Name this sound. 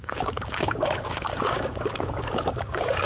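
water splashing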